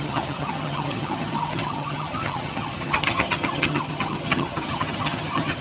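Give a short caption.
Fairground din: crowd voices and ride machinery, with short wavering, siren-like tones throughout.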